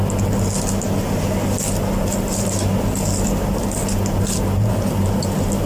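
Metal fork mashing boiled potatoes in a bowl: faint, irregular scraping and light clicks of the fork against the bowl, over a low steady hum.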